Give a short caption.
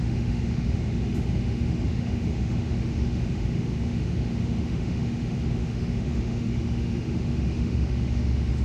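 Steady rumble and hum inside a Metra Nippon Sharyo bi-level coach as the commuter train runs along the line, with wheels on rail and a constant low hum.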